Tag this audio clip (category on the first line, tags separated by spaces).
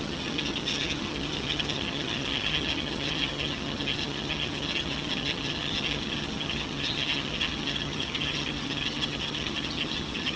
Soundscapes > Nature
alice-holt-forest Dendrophone natural-soundscape nature phenological-recording raspberry-pi sound-installation weather-data